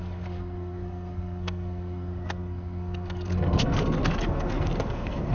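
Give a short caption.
Light metallic clicks and taps as bearing shells and aluminium engine-block parts are handled and wiped clean, over a steady low machine hum.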